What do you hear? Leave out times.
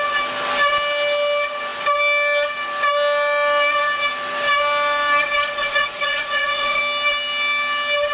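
Datron high-speed CNC milling machine cutting a metal block: the spindle whines at a steady pitch over a hiss of cutting.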